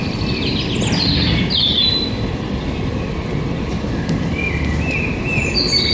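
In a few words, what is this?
bird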